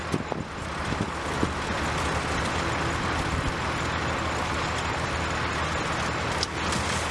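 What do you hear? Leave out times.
Caterpillar C15 inline-six turbo diesel engine of a 2005 International 9400i dump truck, running steadily.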